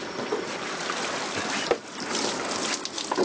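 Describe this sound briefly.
Water streaming and dripping off a wire crab trap as it is hauled out of the sea and onto the boat.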